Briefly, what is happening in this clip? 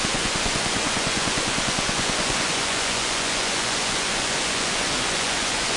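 Steady hiss of amplified noise from an LM1458 dual op amp (a dual 741) in a gain-of-101 test circuit with a 10k source resistor, which reads −68.75 dB of noise.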